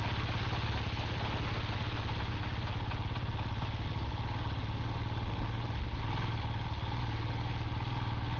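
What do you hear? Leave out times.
Motorcycle engine running steadily under the rider, close to the microphone, with an even, continuous beat as the bike rolls at low speed over a muddy dirt road.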